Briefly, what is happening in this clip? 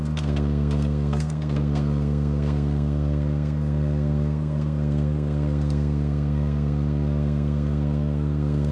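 Forestry machine's diesel engine and hydraulics running steadily at working speed as the crane and Jobo ST35 harvester head work, with scattered cracks and snaps of wood.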